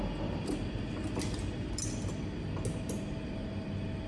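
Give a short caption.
Small metal repair tools clicking and clinking now and then over a steady low hum.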